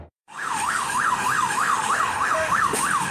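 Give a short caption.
The blast of the Beirut port explosion.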